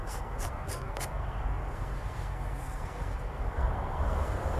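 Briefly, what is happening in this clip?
Steady outdoor background noise with a low rumble, like wind on the microphone and distant traffic.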